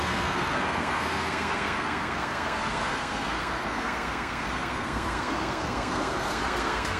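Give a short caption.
RVZ-6 tram running with its electric traction motors whining.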